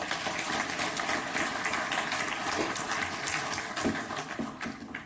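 Audience applauding, dense rapid clapping that dies away near the end.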